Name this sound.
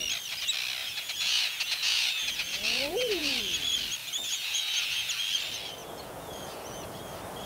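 eider duck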